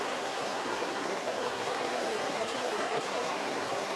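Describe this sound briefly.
Steady, loud rushing and churning of sea water in a moving boat's foaming wake.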